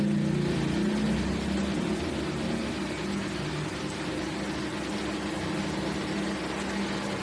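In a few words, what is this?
room noise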